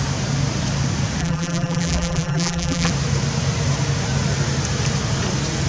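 A steady low hum over an even background hiss, unchanging throughout, with a couple of faint ticks.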